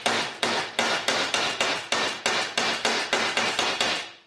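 Brass hammer tapping rapidly on a steel seal driver, about five light strikes a second, pressing a crankshaft oil seal into a chainsaw's metal crankcase half. The tapping stops near the end as the driver reaches its preset depth.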